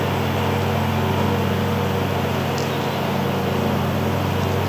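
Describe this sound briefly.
Steady low mechanical drone, like a distant motor running, holding several even tones.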